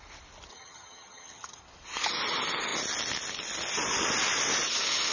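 A lit firework hissing loudly and steadily for about four seconds, starting about one and a half seconds in. The first sharp firecracker bangs come right at the end.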